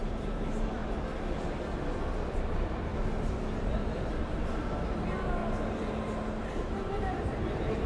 Praha, hlavní nádraží, old station hall - ambience at old station hall
cafe, entrance area of historic station, ambience